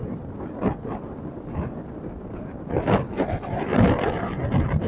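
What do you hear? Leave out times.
Wind buffeting the microphone in gusts over the rush of water along the hull and wake of a Montgomery 17 sailboat under sail.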